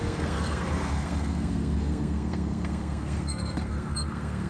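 Steady low rumble of road traffic, with a vehicle passing about half a second in.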